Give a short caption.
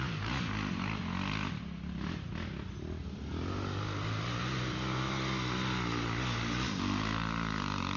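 ATV engine running under way, its revs rising and falling as the throttle is worked.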